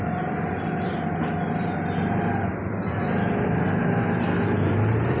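Steady outdoor background noise, a low, even rumble with no distinct events.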